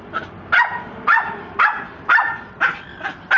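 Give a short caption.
Amazon parrot barking like a dog.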